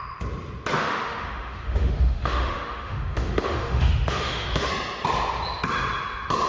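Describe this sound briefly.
Pickleball rally.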